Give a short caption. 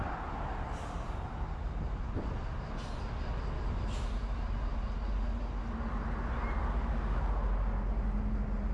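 A car on the move, heard from inside: a steady low rumble of engine and tyres with wind noise, and a few brief clicks.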